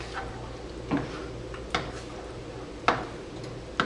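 Metal cooking spoon tapping and clinking against a stainless steel skillet: a handful of short, sharp clicks roughly a second apart.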